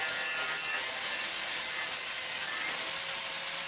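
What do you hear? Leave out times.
Angle grinder grinding the steel frame rail of a 1953 Chevrolet 3100 truck: a steady, high-pitched whine and rasp, stripping the rail to bare metal where brackets are to be welded.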